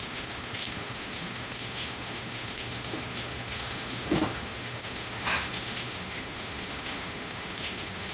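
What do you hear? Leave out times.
Light rain falling, faint.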